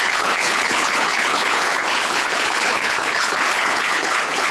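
Room full of seated people applauding: a dense, steady clatter of many hands clapping at once.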